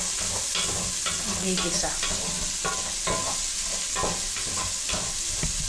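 Chopped onions and pork frying in a pot: a steady sizzling hiss, with a wooden spatula stirring and scraping against the pan bottom in irregular strokes.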